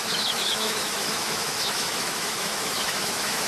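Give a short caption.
Steady rushing of a cascading waterfall.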